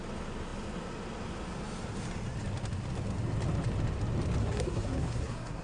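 A vehicle driving along a rough gravel track: a steady low engine and tyre rumble that grows louder toward the middle.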